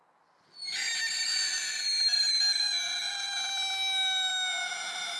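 Whistling firework going off: one loud, shrill whistle full of overtones that starts about half a second in, slides slowly down in pitch and stops abruptly about five seconds later.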